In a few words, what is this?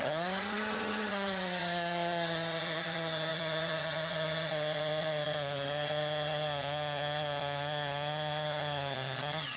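chainsaw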